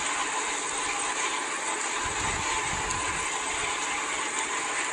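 Rough sea rushing and breaking against the hull of a fishing boat under way, over the steady drone of the boat's engine. Low rumbles of wind or wave buffeting come near the start and again about halfway through.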